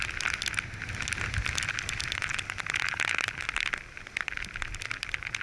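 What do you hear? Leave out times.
A windsurf board planing over choppy sea: a steady rush of water and wind, thick with crackling spray and droplets striking close to the microphone.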